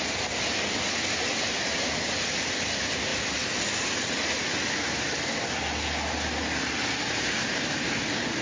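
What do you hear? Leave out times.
Steady rush of rain and car tyres on a wet road.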